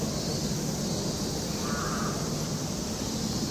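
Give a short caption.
Steady outdoor street ambience: a low hum under a high, faintly pulsing insect drone.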